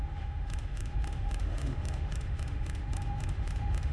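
A Siemens Vectron electric locomotive approaches from a distance: a low rumble with a thin steady whine. A light, fast ticking, about four ticks a second, starts about a second in and stops near the end.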